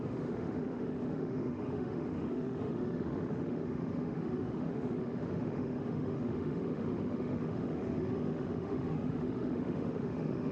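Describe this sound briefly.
Steady in-flight cabin noise of a Bombardier CRJ700NG airliner: a constant low drone from its rear-mounted General Electric CF34 turbofans and the airflow over the fuselage, with a steady hum in it.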